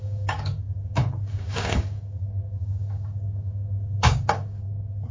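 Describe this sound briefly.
Hands handling a tool or fitting on a copper water pipe: a few sharp metallic clicks and knocks.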